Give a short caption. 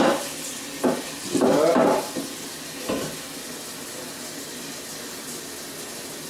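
Kitchen tap running steadily into a metal cooking pot in the sink, with the pot clanking and knocking several times as it is handled.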